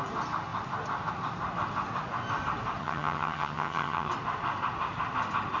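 Model steam locomotive's DCC sound decoder playing a quick, steady exhaust chuff through its onboard speaker, getting slightly louder near the end.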